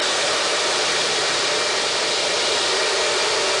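Steady rush and hum of a room full of Bitmain Antminer S19-series ASIC bitcoin miners running, their cooling fans all spinning at once.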